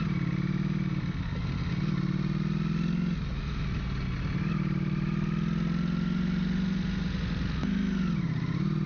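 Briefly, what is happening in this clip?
Ducati Panigale V4S's 1,103 cc V4 engine and exhaust running at low revs, with several short rises and drops in pitch as the throttle is opened and closed.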